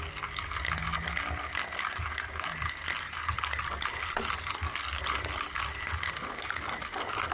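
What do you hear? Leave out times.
Steady rain with many sharp drop ticks close by, over a low rumble.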